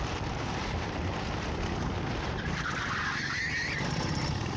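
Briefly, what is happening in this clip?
Racing kart engine running continuously under load, its pitch shifting with the throttle.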